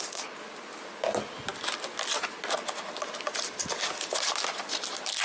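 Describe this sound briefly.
Plastic wrap on a trading-card blaster box being torn and crinkled as the box is unwrapped and opened, with irregular rustling and handling clicks.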